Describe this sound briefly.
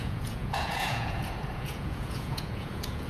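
Light clicks and taps of chopsticks and tableware.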